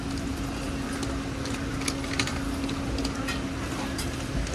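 Street-stall ambience: a steady low hum and rumble, with a few faint light clicks scattered through it.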